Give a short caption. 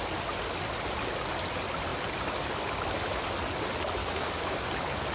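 Shallow mountain river flowing over stones: a steady, even rush of running water.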